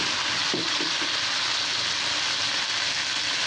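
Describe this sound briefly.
Cauliflower florets sizzling in hot oil in a pan.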